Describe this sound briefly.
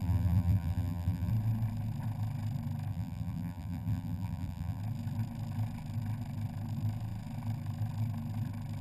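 Personal watercraft engine running steadily at cruising speed, a low drone under a haze of wind and water noise.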